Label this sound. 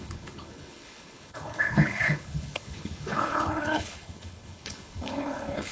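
cat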